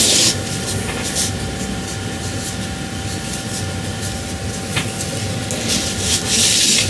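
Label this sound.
paper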